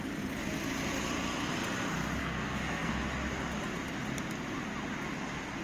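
Steady city traffic noise, with a low rumble that swells between about two and four seconds in.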